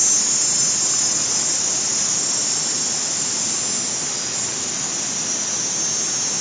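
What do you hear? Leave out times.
Insects singing in a steady high-pitched drone.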